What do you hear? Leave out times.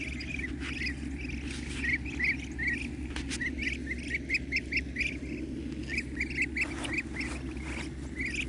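Muscovy ducklings peeping.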